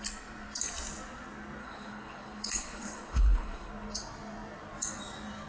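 Computer mouse clicking: several short, sharp clicks at irregular intervals, with one dull thump a little past the middle.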